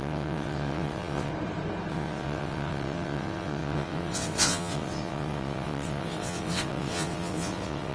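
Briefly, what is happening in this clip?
Scattered clicks, crackles and scrapes of small objects being handled, coming in a few clusters over a steady low hum.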